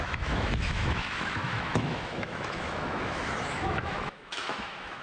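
Hockey skates gliding and scraping on the ice, with wind rushing over the microphone. A few light clicks of the stick on the puck come through.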